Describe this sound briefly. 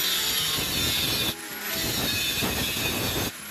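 Motor-driven abrasive cut-off wheel grinding through the steel shell of a refrigerator compressor to cut it open.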